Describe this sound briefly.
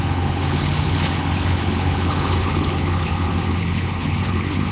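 Excavator's diesel engine running at a steady, unchanging drone, with a few short crackling clicks and scrapes of rock and earth.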